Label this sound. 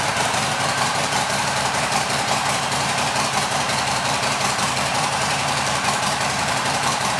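motorcycle engine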